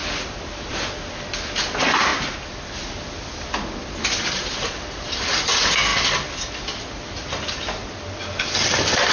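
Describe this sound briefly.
Split kindling sticks knocking and clattering as they are laid by hand in the firebox of a cast-iron wood stove, with clanks from the stove's metal. Scattered irregular knocks.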